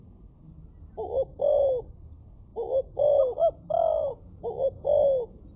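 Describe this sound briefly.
Spotted dove cooing repeatedly, in short phrases of two or three notes with pauses between them.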